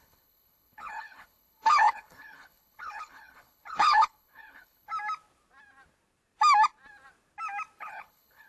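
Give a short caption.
Geese honking: a series of short, clear honks, a few of them much louder than the rest, with silence between.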